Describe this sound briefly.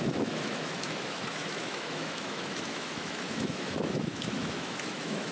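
Steady downpour of rain, with several rumbles of thunder rolling over it.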